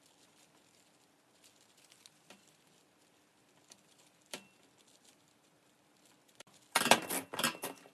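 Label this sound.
handling noise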